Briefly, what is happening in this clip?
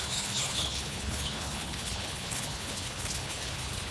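Rain falling on a stretched shade cloth, a steady patter of many small drop ticks over a constant low rumble.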